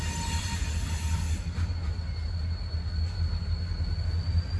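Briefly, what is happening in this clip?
Two diesel locomotives running light on an approaching train, their low engine rumble building steadily louder as they near, with a faint thin high whine held above it.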